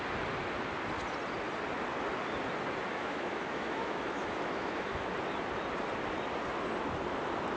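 Wind buffeting the microphone over a steady, even outdoor rushing noise.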